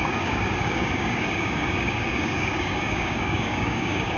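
Compressed-air gun blowing a jet of air onto a hot blown-glass piece, really loud. It comes on abruptly at the start and holds as a steady, even rush of air.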